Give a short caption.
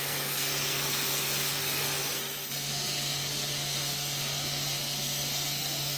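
Steady hiss of steam escaping from the standing LMS Princess Coronation class Pacific steam locomotive 46233 Duchess of Sutherland.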